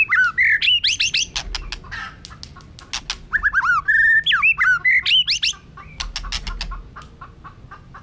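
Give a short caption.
White-rumped shama singing in loud bursts of varied, quickly rising and falling whistled phrases, mixed with sharp rapid clicking notes, with short pauses between the bursts.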